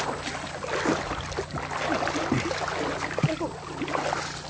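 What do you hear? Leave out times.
Footsteps wading through a shallow stream: water splashing and sloshing with each step, in an uneven rhythm.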